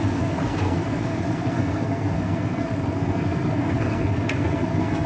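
A steady hum with a hiss over it, unchanging throughout, like a motor or fan running in the kitchen while the masala cooks.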